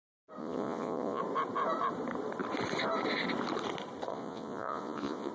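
Greylag geese honking: a quick run of about four short honks a little over half a second in, then more calls through the middle and one more near the end.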